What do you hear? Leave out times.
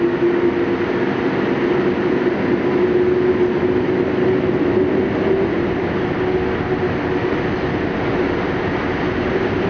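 Twin GEnx-1B engines of a Boeing 787-8 running at low power, heard inside the passenger cabin as a steady rumble with a steady whine, while the aircraft moves on the ground before the takeoff roll.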